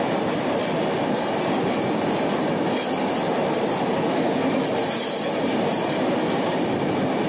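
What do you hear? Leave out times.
Deccan Express passenger train running through a tunnel: a loud, steady noise of wheels on rails, made louder by the enclosed space.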